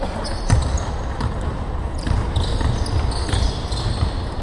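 Basketball game on a hardwood court: sneakers squeaking, footfalls and the ball thudding, with the loudest thump a little under a second in.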